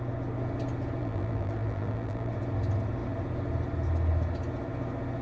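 Steady low hum of a running computer picked up by the webcam microphone, with a few faint mouse clicks.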